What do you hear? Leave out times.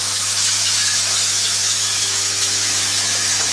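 Automatic MCB-box clamping and screwing machine running, its vibratory bowl feeders giving a steady low buzz over a dense hiss of rattling small metal parts.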